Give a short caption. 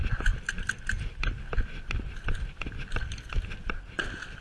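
Paintball markers firing: scattered sharp pops and short quick volleys. Underneath is a steady faint high-pitched hum.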